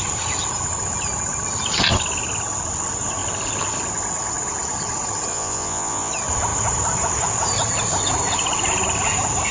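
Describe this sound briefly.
Steady high-pitched insect chorus, with faint squeaky, wheezy calls from a flock of wattled starlings.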